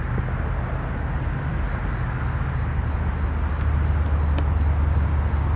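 Steady low hum under a continuous hiss, with one faint sharp click about four seconds in.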